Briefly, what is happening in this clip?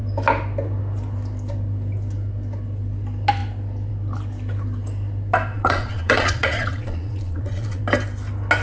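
Scattered clinks and knocks of a metal bowl and utensil against a glass baking dish as marinated chicken pieces are laid among vegetables.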